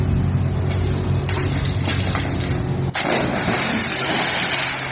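A person plunging into a swimming pool: one loud splash about three seconds in, followed by a couple of seconds of spraying and falling water.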